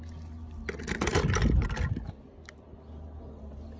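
Water splashing and sloshing in a plastic tub as a hand dunks a toy car in it, loudest about a second in, then a few small ticks.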